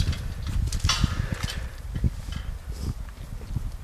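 Wind rumbling on the microphone, with a run of irregular light knocks and clicks.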